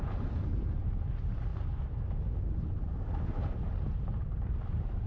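Wind buffeting a helmet-mounted action-camera microphone during a downhill ski run, a loud, steady low rush. Under it is the hiss and scrape of skis running over groomed snow.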